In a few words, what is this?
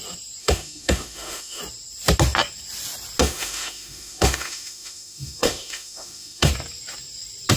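chopping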